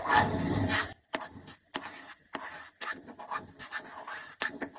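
Metal spoon scraping and stirring along the bottom of a metal kadhai of melting butter: short scrapes and clicks, about three a second. The bottom is scraped to keep the butter from sticking and burning as it cooks down into ghee.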